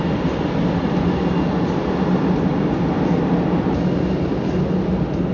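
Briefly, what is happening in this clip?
Freight train passing: a steady low rumble.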